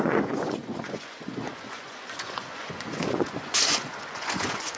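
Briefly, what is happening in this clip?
Scattered clicks and knocks of metal parts on a Sheldon metal lathe being handled and worked on by hand, over a steady background hiss.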